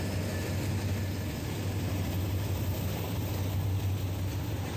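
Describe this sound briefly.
Freight train rolling past close by, a steady heavy rumble of wagons on the rails.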